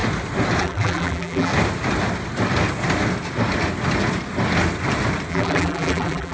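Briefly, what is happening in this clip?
New Holland small square baler running while baling hay, its plunger and knotter mechanism clattering in a steady, even rhythm.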